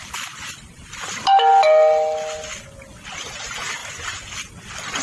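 Water sloshing and dripping from a cast net as it is hauled out of shallow river water. About one and a half seconds in, a two-note ding-dong chime sounds, a higher note then a lower one, ringing out for about a second; it is the loudest sound.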